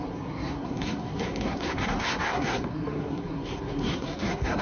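Chef's knife slicing raw pork tenderloin into thin pieces on a bamboo cutting board: the blade saws back and forth through the meat and scrapes and taps the wood. The strokes come in a dense run about two seconds in and again toward the end.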